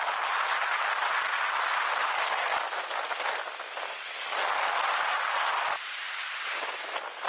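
A loud, steady hissing rush from an arriving monsoon storm, with wind and rain noise, dropping off suddenly about two and a half seconds in and again about five and a half seconds in.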